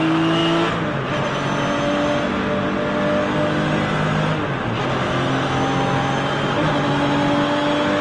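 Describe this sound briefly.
Porsche 996 Cup car's flat-six engine heard from inside the cockpit at racing speed.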